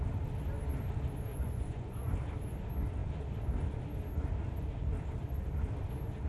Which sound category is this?
Soundscapes > Urban